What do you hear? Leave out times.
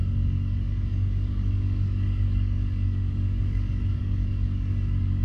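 Polaris Sportsman 500 HO ATV's single-cylinder engine idling with an even, pulsing beat.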